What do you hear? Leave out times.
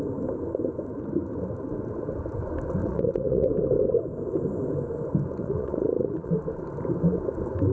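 Muffled underwater noise heard through a camera housing: a scuba diver breathing on a regulator.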